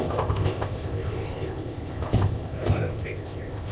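Busy bowling-alley din: a murmur of voices, with two sharp knocks about half a second apart a little past the middle, the second louder.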